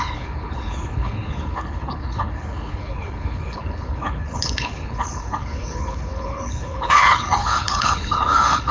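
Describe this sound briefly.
Chickens clucking.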